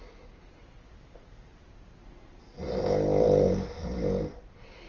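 A man snoring in his sleep: quiet breathing, then one loud snore about two and a half seconds in that lasts under two seconds and dips briefly in the middle, then quiet breathing again.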